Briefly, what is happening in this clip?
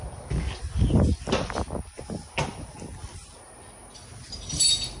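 Scattered clicks, taps and light rattles from hands working a replacement throttle grip on a dirt bike's handlebar, over a steady low hum.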